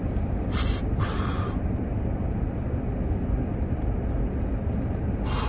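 A person drawing on a blunt and exhaling smoke: three short breathy hisses, two close together about half a second in and one near the end. Under them runs a steady low rumble of the car cabin.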